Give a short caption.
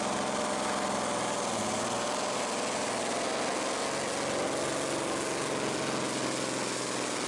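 Volvo NL10 truck's straight-piped, turbocharged inline-six diesel held at full throttle under heavy load while pulling a weight sled, running loud and steady.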